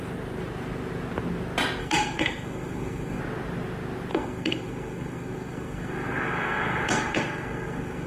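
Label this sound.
push button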